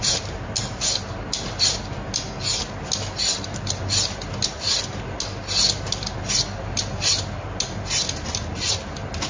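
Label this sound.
vegetable peeler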